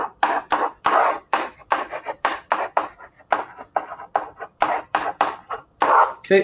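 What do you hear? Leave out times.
A stylus writing on a tablet or touchscreen surface.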